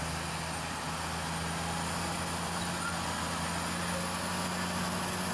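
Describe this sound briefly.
Deutz-Fahr Agrotron tractor diesel engines working under load with slurry tankers in mud, the revs stepping up and down several times.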